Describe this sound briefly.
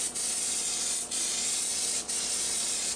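Compressed-air spray gun laying on Raptor bed-liner coating: a loud, steady hiss of air and spray, broken by a few short pauses when the trigger is let off.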